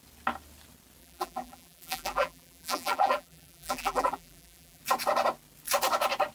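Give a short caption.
A kitchen knife chops green onions on a plastic cutting board. A few single chops come first.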